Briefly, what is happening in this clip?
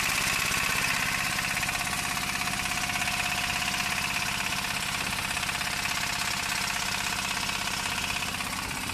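A fishing boat's engine running steadily.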